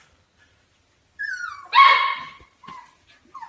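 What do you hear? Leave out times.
Four-week-old Golden Mountain Doodle puppies whining and yelping.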